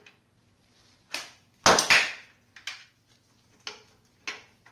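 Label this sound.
bolt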